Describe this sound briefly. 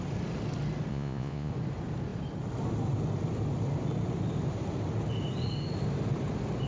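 Busy street traffic, mostly motorcycles with a car among them, driving past in a steady low rumble. A few short high-pitched tones sound over it.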